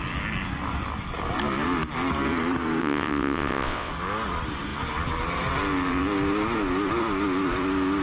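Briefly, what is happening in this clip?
Motocross dirt bike engine revving hard while racing: the pitch climbs and drops again and again with the throttle and gear changes.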